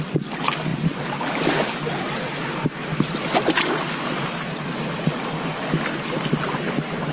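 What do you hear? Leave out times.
Small waves washing over a shallow sandy shore, mixed with wind rushing on the microphone.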